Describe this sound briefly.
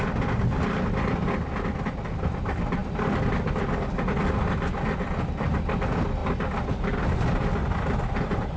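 Single-engine ultralight aeroplane heard from inside the cockpit, its engine running steadily under a rushing noise.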